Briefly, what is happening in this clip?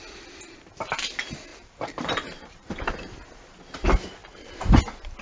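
Footsteps crunching over loose broken rock and rubble: about seven uneven steps.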